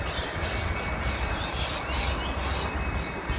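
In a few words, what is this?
bird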